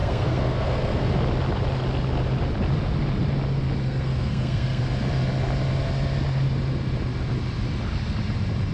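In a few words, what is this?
motorcycle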